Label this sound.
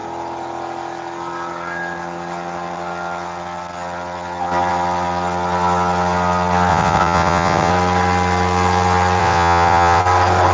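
electric motor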